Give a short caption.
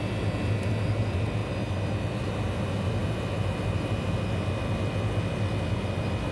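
Walk-in freezer condensing unit running with a steady low hum while the compressor pumps the system down toward its low-pressure cut-out.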